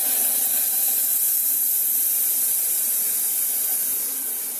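Milk poured into a hot pan of dry-roasted vermicelli, hissing loudly as it hits the hot metal and turns to steam. The hiss eases a little near the end.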